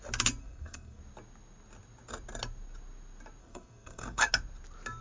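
Small sharp clicks of a hand-made brass scribe being handled and set against a steel anvil block to mark it out: a quick run of three clicks about half a second in, a few faint ticks in the middle, and two more near the end.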